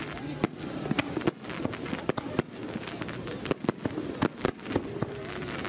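Fireworks display: aerial shells bursting in a fast, irregular run of sharp bangs, about two a second, over a continuous rumble and crackle.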